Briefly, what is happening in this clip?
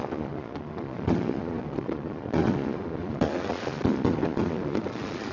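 Many fireworks going off at once.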